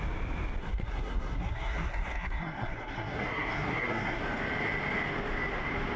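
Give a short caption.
City street noise with wind rumbling on the microphone.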